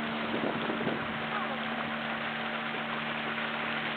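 Outboard engine of a small river speedboat running at a steady pitch, with water and wind rushing past the hull; a second, lower engine tone comes in about a second in.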